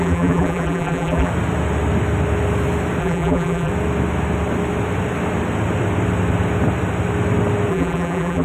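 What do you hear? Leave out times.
Roll-on/roll-off ferry under way: the ship's engines droning steadily, with wind and sea rushing past.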